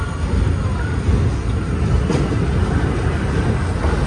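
Vintage R1-type New York City subway train rolling along the platform: a steady low rumble of steel wheels on rail.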